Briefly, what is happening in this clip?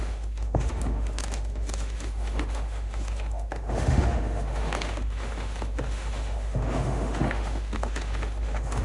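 Dyed gym chalk, broken chunks and loose powder, being crushed and squeezed in bare hands: dense crunching and crackling with a soft powdery rustle.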